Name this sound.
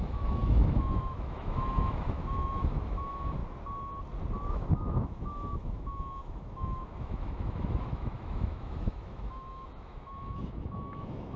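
variometer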